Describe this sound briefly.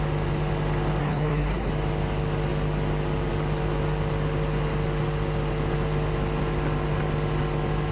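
Steady electrical mains hum in the chamber's microphone feed: several fixed tones, including a low buzz and a thin high whine, over faint room tone, with no change throughout.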